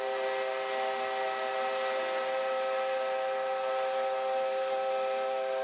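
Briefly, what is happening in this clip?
Narrow-gauge steam locomotive's whistle blowing one long, steady blast that sounds several notes at once, over the hiss of venting steam.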